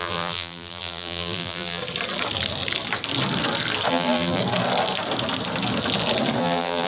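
Garden hose spraying water onto a pickup truck's body, a steady hissing spray that briefly drops off about a second in.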